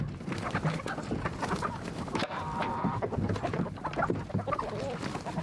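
A flock of chickens clucking as they crowd in for feed, with one longer held call about halfway through.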